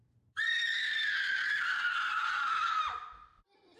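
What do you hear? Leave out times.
A person screaming.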